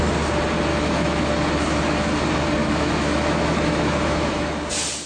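NR class diesel-electric locomotive idling steadily with a low hum. A short hiss comes near the end, then the sound cuts off suddenly.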